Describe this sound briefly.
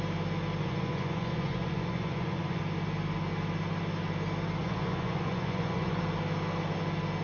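Microwave oven running with a steady hum.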